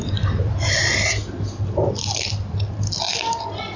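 Close-miked eating: crisp crunching chews and bites of fresh lettuce and boiled prawns, coming about once a second.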